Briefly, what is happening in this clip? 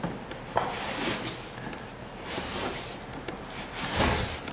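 Electrical cable being pulled by gloved hands and dragged against wooden framing: irregular scraping and rustling with a few light knocks.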